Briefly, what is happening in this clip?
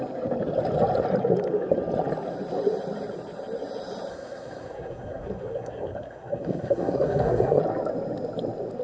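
Scuba diver's regulator breathing underwater.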